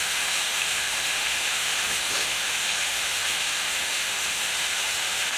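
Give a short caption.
Chicken, beans and vegetables sizzling steadily in oil in a saj, a large concave steel pan over a wood fire.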